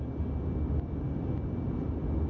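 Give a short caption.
Airbus A320 cabin noise on the descent to land: a steady, deep rumble of engines and rushing air heard inside the cabin.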